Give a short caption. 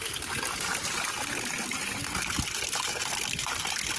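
Water trickling from a small pipe in a stone embankment wall and splashing into a pond: a steady, continuous splashing hiss, with a few brief low rumbles.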